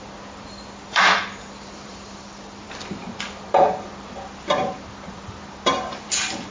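Hand tools clinking and knocking against the steel parts of a lathe's X-axis ball screw assembly as it is bolted back together: about six sharp metallic clicks at uneven intervals, the loudest about a second in.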